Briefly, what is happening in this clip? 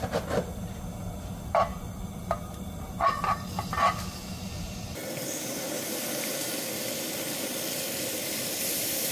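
Sliced bacon and garlic frying in oil in a pan.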